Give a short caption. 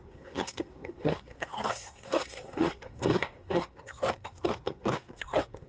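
Powdery foam ice being bitten and chewed: a rapid run of crisp crunches and crackles, bite after bite.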